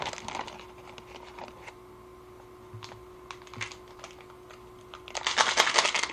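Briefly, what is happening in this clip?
Plastic instant-ramen packaging crinkling as it is handled.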